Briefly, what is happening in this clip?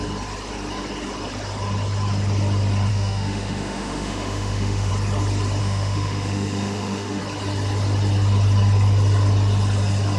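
Steady machinery drone of power-station steam turbine-generator sets running.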